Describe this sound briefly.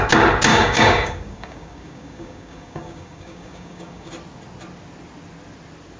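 Wooden Marples mallet striking a chisel, chopping the waste out of a shallow hinge mortise in wood.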